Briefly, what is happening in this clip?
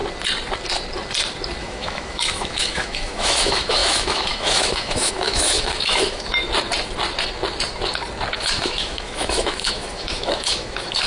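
Wooden chopsticks clicking and scraping against a ceramic rice bowl as rice is shovelled into the mouth, with close-up eating sounds; many quick sharp clicks throughout.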